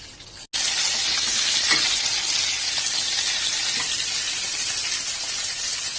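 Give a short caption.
Stuffed capsicums frying in oil in a kadhai.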